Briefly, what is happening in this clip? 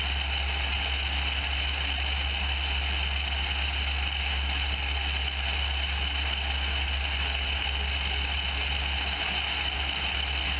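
Loud, steady wind noise on the microphone of a camera mounted outside a high-wing light airplane in cruise flight, with the airplane's engine drone blended into it. It holds even, with no changes.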